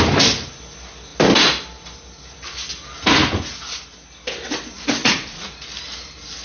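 Several short knocks and clatters of household things being handled in a kitchen, roughly a second apart. The loudest is a sharp knock a little over two and a half seconds in.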